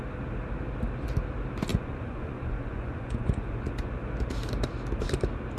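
Computer keyboard keystrokes: scattered, irregular key taps over a steady faint hiss.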